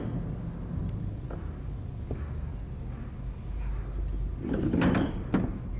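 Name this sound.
machinery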